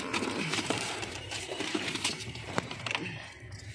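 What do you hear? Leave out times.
A pigeon being caught by hand in a wooden nest box.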